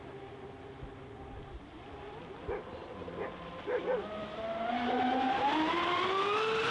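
Electric motors of a large RC offshore speed boat, the Mystic 5000, running on the water with a high-pitched whine. About halfway in, the whine climbs steadily in pitch and loudness, peaks, then drops back down near the end.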